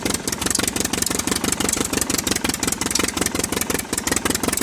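Engine idling with a rapid, even chugging of about ten beats a second.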